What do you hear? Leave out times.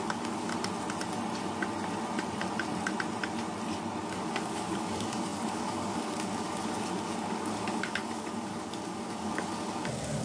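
Eggs with diced carrot and garlic frying in oil in a non-stick wok, sizzling steadily while a spatula stirs and scrapes them, with scattered small ticks. The eggs are being scrambled until just set.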